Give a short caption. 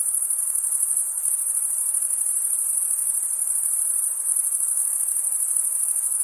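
Chorus of crickets and other night insects singing in a dense, steady, high-pitched trill without a break.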